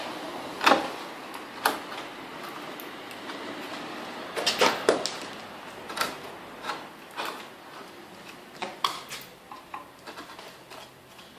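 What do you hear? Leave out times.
Hand carving tools (a pointed tool and a chisel) scraping and clicking against a carved wooden picture frame: irregular short scrapes and taps.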